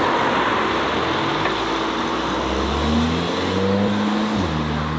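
Volkswagen Golf engine accelerating over steady street traffic noise: its note climbs for about a second and a half, drops sharply about four and a half seconds in, then holds steady.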